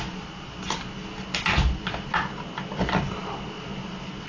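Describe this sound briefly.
Irregular light clicks and taps from handling a Quantum Accurist baitcasting reel as it is worked on and taken out of the clamp of a benchtop line-spooling station, with a few sharper clicks among quieter ones.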